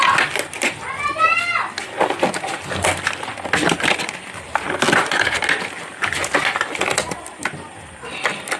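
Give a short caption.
Thin disposable glove being handled and pulled onto a hand: its material crinkling and snapping in many small sharp clicks.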